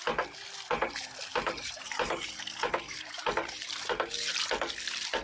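Hydraulic ram pump cycling: the impetus valve slams shut with a sharp knock at an even beat, a little under twice a second. Between the knocks, water gushes and splashes from the valve as the pressure chamber charges up.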